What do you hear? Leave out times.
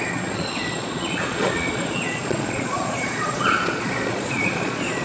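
Tropical rainforest ambience: a steady high-pitched insect drone runs underneath many short bird chirps and calls.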